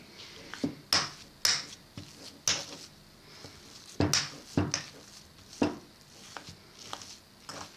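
Metal spoon stirring thick cake batter in a bowl, knocking sharply against the bowl's side about half a dozen times, with softer scrapes and taps between.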